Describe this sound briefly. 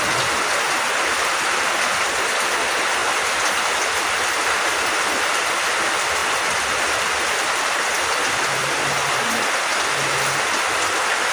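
Steady rain falling on grass and leaves, an even hiss.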